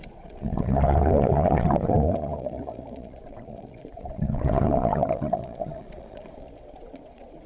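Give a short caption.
Scuba diver's exhaled bubbles gurgling out of the regulator, heard underwater.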